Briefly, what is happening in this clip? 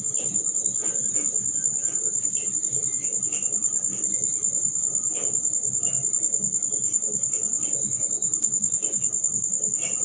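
Steady, high-pitched cricket trill that goes on without a break, over faint scattered clicks.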